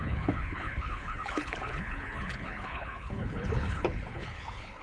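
A flock of seabirds calling continuously, many short overlapping cries, over a low rumble, with a few sharp knocks.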